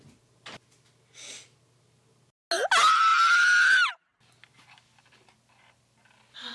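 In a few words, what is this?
scream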